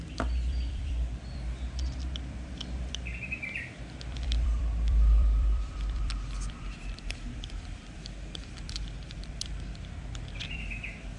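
Small clicks of a screwdriver turning a screw in the body of a Shimano Sienna 2500 FE spinning reel as it is taken apart, over a low rumble on the microphone that is loudest about five seconds in. A bird chirps briefly twice in the background, about three and ten seconds in.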